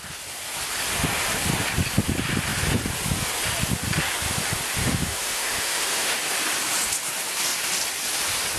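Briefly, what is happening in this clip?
Skis sliding downhill over packed snow: a steady hiss.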